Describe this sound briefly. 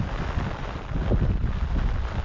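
Strong wind gusting across the microphone in a snow flurry, a heavy low rumble of buffeting that swells and drops away in gusts.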